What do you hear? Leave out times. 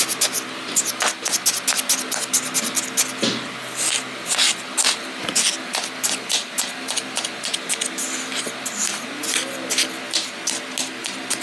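A metal tool cutting and crumbling a mound of kinetic sand.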